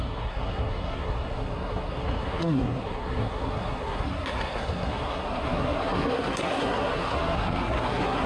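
Rushing whitewater of a river rapid as a kayak heads into it, with wind noise on the microphone. The rush grows louder toward the end, with a few light clicks and a brief louder sound about two and a half seconds in.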